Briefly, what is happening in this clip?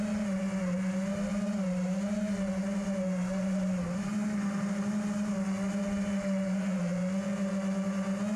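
FPV freestyle quadcopter's motors and propellers whining at a steady pitch, with short dips and wobbles as the throttle changes.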